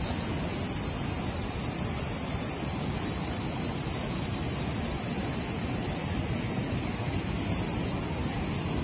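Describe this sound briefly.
Steady, high-pitched chorus of summer insects.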